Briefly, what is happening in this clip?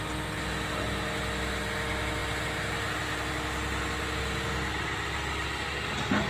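Old Hitachi tracked excavator's diesel engine and hydraulics running steadily with a low hum.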